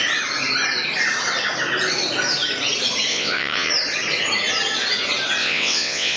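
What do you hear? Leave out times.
White-rumped shama (murai batu) singing without a break, a dense rush of quick, varied notes and harsh calls, the mimicked "isian" phrases that contest songbirds are trained to pour out.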